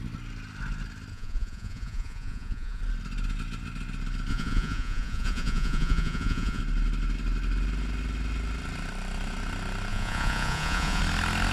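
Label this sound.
vehicle engine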